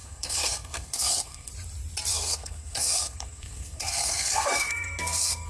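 Metal spatula scraping and stirring thick chilli chicken gravy around a metal kadai in quick repeated strokes, the final stir after ground black pepper is added.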